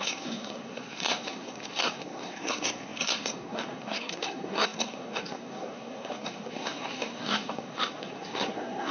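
Close-up crunching and chewing of crisp food: sharp, irregular crackling bites all through, the loudest a little over one second and about one and a half seconds in.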